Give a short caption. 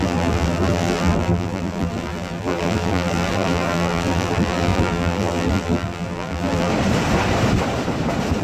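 Passenger train running along the track: a steady, loud rumble of the coaches' wheels on the rails, with wind noise on the microphone and about five brief dips in loudness.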